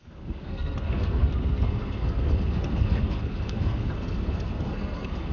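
Safari jeep driving: a steady engine and road rumble that comes in suddenly about a third of half a second in, with faint rattles over it.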